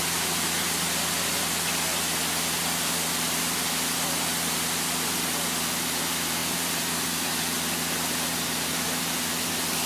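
Heavy construction equipment engines running steadily: a low, even drone under a constant rushing hiss.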